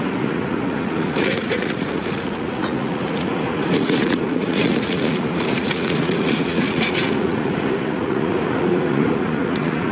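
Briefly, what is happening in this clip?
Trash being rummaged through: rustling and clattering of bags and items being handled.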